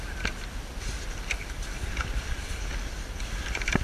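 Footsteps sinking into soft, knee-deep snow, a few irregular steps about a second apart, over a steady low rumble of wind on the microphone.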